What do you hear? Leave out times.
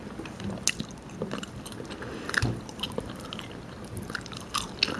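Close-miked mouth sounds of someone biting and chewing rotisserie chicken.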